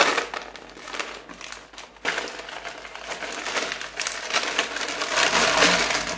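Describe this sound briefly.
Foil snack bag crinkling as it is handled and shaken, in bouts with short pauses, with small ring-shaped corn snacks falling onto plastic balls.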